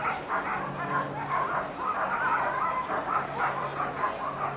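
A harnessed sled dog team barking and yipping at the starting line, many dogs yelping over one another without a break. A steady low hum runs underneath.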